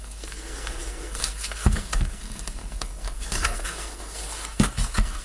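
Handling noise from a handcuff pouch's strap and popper flap: light rustling and scratching, with a soft knock about one and a half seconds in and another near the end.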